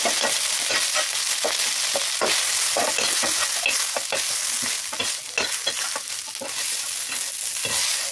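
Prawns sizzling in hot oil in a pan as a utensil stirs and scoops them out, with frequent sharp clicks and scrapes against the pan; the sizzle slowly dies down toward the end.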